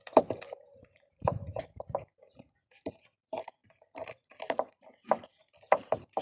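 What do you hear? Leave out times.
Cats chewing and crunching on raw meaty bones: irregular wet crunches and smacks.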